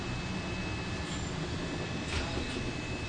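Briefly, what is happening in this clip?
City bus heard from inside while driving: steady engine and road noise, with a thin steady high whine.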